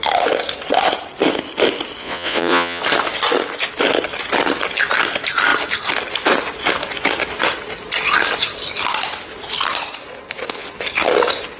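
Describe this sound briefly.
Hard ice bars being bitten and crunched in the mouth.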